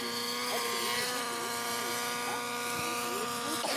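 Align T-Rex 700N radio-controlled helicopter's two-stroke nitro engine and rotors running in flight: a steady buzz with its pitch wavering as it manoeuvres. Two sharp knocks near the end.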